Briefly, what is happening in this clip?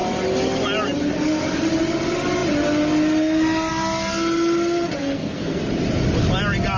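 High-performance car engines accelerating hard on the highway, revs climbing in long pulls.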